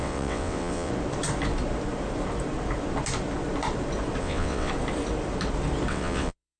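Light clicks and taps of a small hex driver and screws being worked on the plastic chassis of a Traxxas Slash RC truck, a few sharper ones about a second and a half, three and three and a half seconds in. The sound cuts off abruptly near the end.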